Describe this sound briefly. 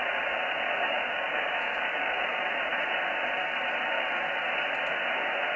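Shortwave receiver tuned to the 80 m amateur band in lower sideband, playing steady band noise and static, with no voice coming through. The hiss stops sharply above about 3 kHz, cut off by the 3 kHz receive filter.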